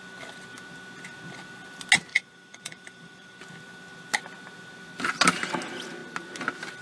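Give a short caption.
Small plastic parts of a night vision monocular's housing being handled and pressed together.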